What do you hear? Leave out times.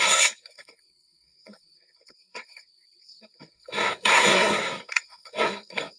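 Electric drill run in three short bursts against the centre of a PVC hydram pump's waste valve.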